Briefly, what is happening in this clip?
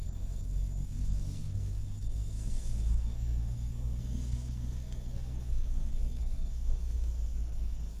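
Car driving on wet roads, heard from inside the cabin: a steady low rumble of engine and tyres.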